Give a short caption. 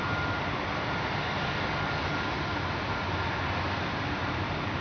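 Airbus A380's four Engine Alliance GP7200 jet engines running at low thrust as the aircraft moves slowly on the runway: a steady rushing hum.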